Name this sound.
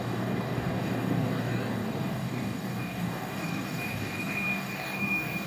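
traffic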